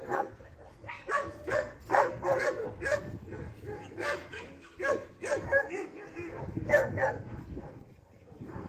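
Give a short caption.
Dog barking.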